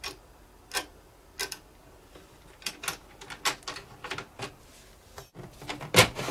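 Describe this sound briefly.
Small metal parts clicking and knocking, M6 T-bolts with washers and O-rings handled and fitted into the slot under a drill-press table fence.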